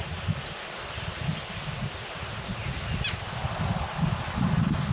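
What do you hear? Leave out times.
Wind gusting on the microphone over a steady, high-pitched insect chorus.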